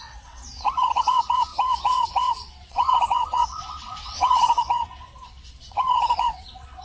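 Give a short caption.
Perkutut (zebra dove), a local wild-caught bird of the Pulanggeni type, singing over and over.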